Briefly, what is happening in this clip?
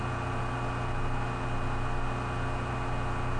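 Steady electrical hum and hiss from the recording setup, with several fixed steady tones and a faint pulsing low drone.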